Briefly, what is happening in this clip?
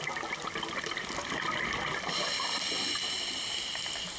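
Underwater sound of a scuba diver's regulator, heard through the camera's waterproof housing.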